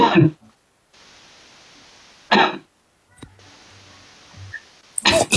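A person's short cough-like vocal sounds: three brief bursts about two and a half seconds apart, with near silence between.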